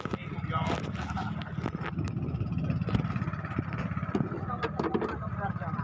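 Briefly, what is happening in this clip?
A small fishing boat's engine running steadily, a low rumble with a thin steady whine.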